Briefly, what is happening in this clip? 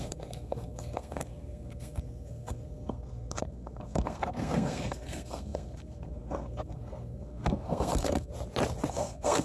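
Handling noise from a phone held close to the microphone: scattered clicks, knocks and rustling.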